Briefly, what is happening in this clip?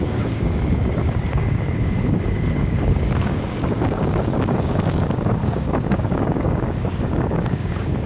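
Wind buffeting the microphone over the steady running of small motor scooters, heard from one scooter riding along in a pack of them.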